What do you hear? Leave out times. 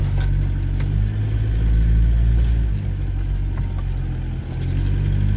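SUV's engine heard from inside the cabin while driving slowly on a rough dirt track.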